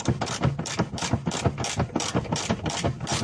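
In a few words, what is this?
ratchet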